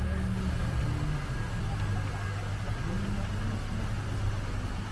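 City-street ambience: a steady low hum of road traffic, with voices of passers-by.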